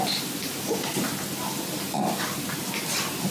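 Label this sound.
dog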